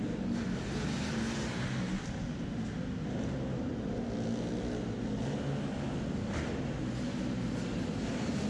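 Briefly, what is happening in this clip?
Motocross bike engines: one runs steadily close by, while other dirt bikes rev up and back off as they ride the track.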